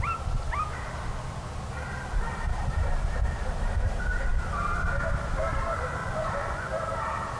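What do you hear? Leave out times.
A pack of hounds baying, many voices overlapping without a break, with wind rumbling on the microphone.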